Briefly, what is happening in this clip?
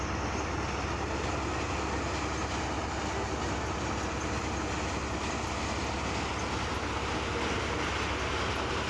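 Tractor-powered paddy thresher running steadily as bundles of rice stalks are fed into its drum, a continuous even mechanical drone.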